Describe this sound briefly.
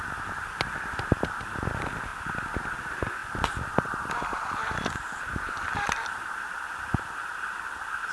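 Ford 300 inline-six short block being turned over by hand: scattered, irregular clicks and knocks from the crank, rods and tools, over a steady background hiss.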